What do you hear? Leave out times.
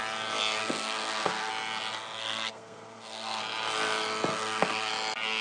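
Combination jointer-thicknesser wood planer running with a steady motor whine, its cutter head planing old hardwood boat timber in several passes. The rough cutting noise rises and falls as pieces are fed through, with scattered sharp clicks and a few abrupt breaks.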